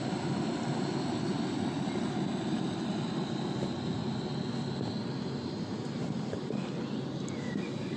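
Portable gas cartridge burner running steadily under a chimney of coal, preheating it to glow before it goes into a live-steam locomotive's firebox, with a few faint clicks in the second half.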